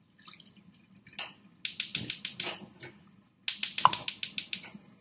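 Gas range's spark igniter clicking rapidly in two runs of about a second each, as the burner is lit.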